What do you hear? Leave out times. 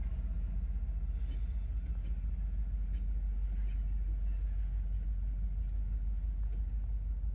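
A diesel-hauled freight train of empty hopper cars rolling past, with a deep, steady rumble.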